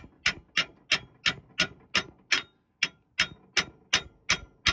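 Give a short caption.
Hammer blows on the bent steel bracket of a Boss RT3 plow's Smarthitch 2, bending it back into place so the new latch claw can grab the pin.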